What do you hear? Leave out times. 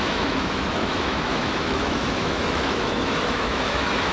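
Freight train rolling past on the far tracks: a steady, even rumble and rush of wagons running along the rails.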